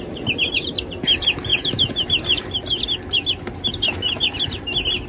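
Baby chicks peeping in a brooder: a busy run of short, high chirps, each dropping slightly in pitch, several a second, growing denser about a second in.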